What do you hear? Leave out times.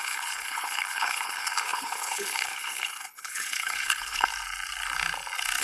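Matcha being whisked in a tea bowl with a bamboo chasen.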